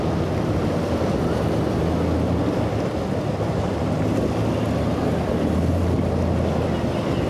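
Twin outboard motors on a Sea Fox center-console boat running steadily through choppy inlet water, a low engine drone under the wash and splash of waves, with wind buffeting the microphone.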